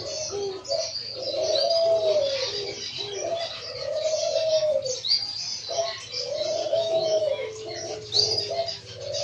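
Caged puter doves cooing: long, arching coos about a second each, repeating every two to three seconds, with shorter coo notes in between. Other birds chirp throughout, with a thin rising chirp three times.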